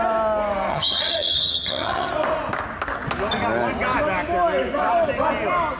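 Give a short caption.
Basketball bouncing on a hardwood gym floor, mixed with scattered voices calling out, all echoing in the large gym hall.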